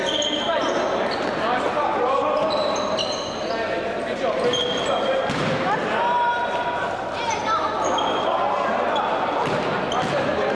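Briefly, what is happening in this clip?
Basketball game in a large indoor sports hall: a ball bouncing on the court, many short high squeaks of players' shoes on the floor, and indistinct shouting voices, all echoing in the hall.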